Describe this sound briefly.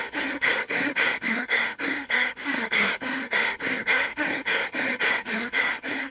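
A man's rapid, heavy panting.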